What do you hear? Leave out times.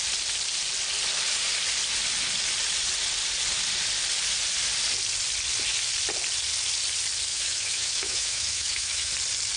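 Coated chicken drumsticks deep-frying in hot oil in a metal wok.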